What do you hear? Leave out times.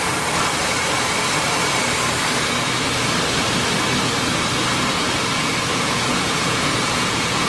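PD2 maize grits milling machine running steadily while milling corn, a dense even machine noise with a thin steady high whine through it.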